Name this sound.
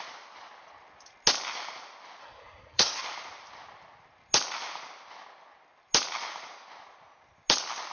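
pistol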